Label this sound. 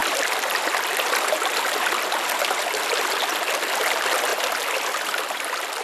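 stream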